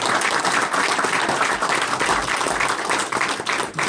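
Small audience applauding, dense clapping that dies away at the end.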